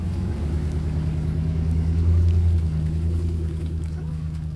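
RAM 1500 pickup's V8 engine running at low, steady revs as the truck tows a caravan slowly past. The low engine note grows loudest about halfway through as the truck goes by, then eases off.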